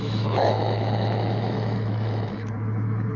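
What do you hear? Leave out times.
Raccoon in a wire cage trap growling, a low steady rumble.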